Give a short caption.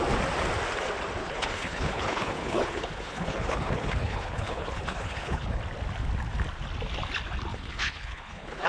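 Rushing whitewater of a river rapid around a canoe, with wind buffeting the microphone as a low rumble.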